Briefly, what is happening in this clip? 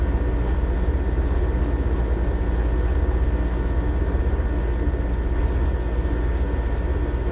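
A steady low electrical hum.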